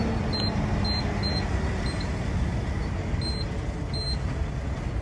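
Fuel pump keypad beeping as buttons are pressed to enter a phone number: short high beeps about every half second through the first two seconds, then two more near the end. A steady low engine and traffic rumble runs underneath.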